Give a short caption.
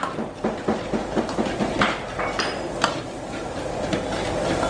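Metal ladle scraping and knocking against a steel wok during stir-frying.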